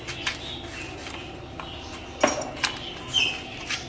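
A few light clicks and taps as a small glass jar and a plastic spice container are handled, with a brief high squeak a little over three seconds in, over a steady low room hum.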